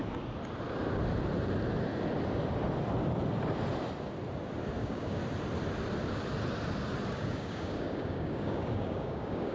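Sea surf breaking and washing over a rocky shoreline close by, swelling louder twice as bigger waves come in.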